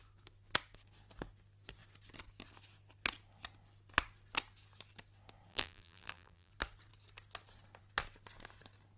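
Irregular sharp clicks and clacks of a rigid protective phone case being handled and taken apart into its two halves, hard parts knocking and snapping against each other a few times a second.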